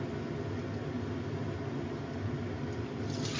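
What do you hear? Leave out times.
Water from a kitchen tap running into a bowl while snow peas are swished and rinsed by hand: a steady rush of running water.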